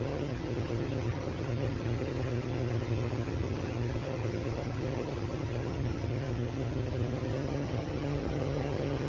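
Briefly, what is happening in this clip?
Paint booth ventilation running with a steady low hum.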